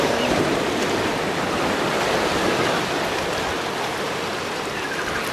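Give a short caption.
Steady rushing noise of moving water, like surf.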